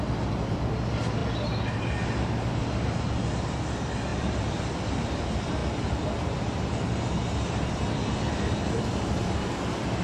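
Strong wind blowing across the camera microphone, a steady noise with no breaks.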